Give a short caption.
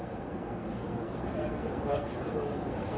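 Steady low room hum.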